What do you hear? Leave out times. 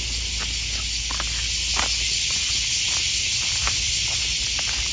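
A steady, loud high hiss of outdoor ambience, with scattered light ticks and scuffs of footsteps on a gritty dirt path.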